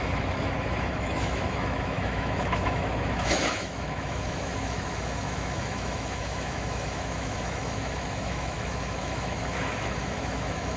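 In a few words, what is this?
truck engine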